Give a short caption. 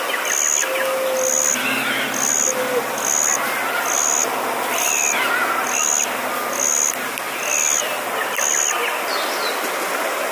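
Natural forest ambience of wild animal and bird calls.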